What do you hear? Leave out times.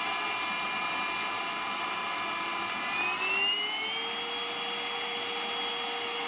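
Geek Glantoir cordless handheld vacuum cleaner running at normal speed with a steady high whine.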